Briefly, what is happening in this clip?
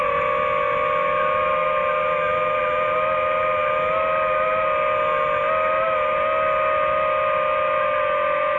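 Small quadcopter's electric motors and propellers whining steadily, heard from the craft's own onboard camera, the pitch holding nearly level with slight wobbles.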